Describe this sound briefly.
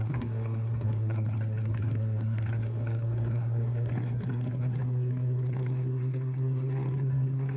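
BMW S1000RR's inline-four engine running steadily under way.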